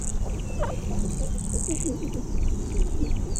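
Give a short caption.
Grassland ambience: birds chirping and calling with short falling whistles, insects buzzing in short repeated pulses, over a steady low rumble.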